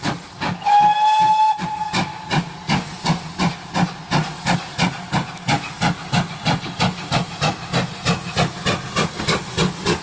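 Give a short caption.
GWR Modified Hall 4-6-0 steam locomotive No. 7903 accelerating under load.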